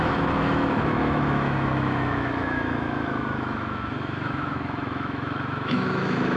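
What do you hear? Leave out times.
Car engine and road noise heard from inside the cabin.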